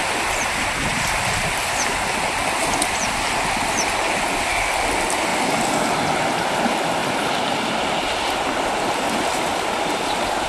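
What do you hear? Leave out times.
Shallow river water running steadily over stones and gravel.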